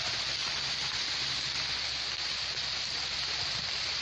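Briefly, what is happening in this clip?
Steady hiss of light rain falling on leaves.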